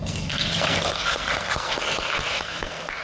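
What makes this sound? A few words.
applause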